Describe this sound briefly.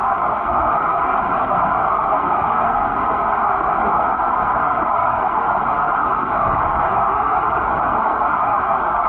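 Steady, even hiss of underwater noise heard through a camera's waterproof housing, with no separate clicks or knocks.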